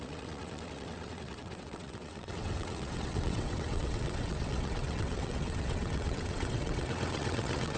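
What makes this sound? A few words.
RC airplane motor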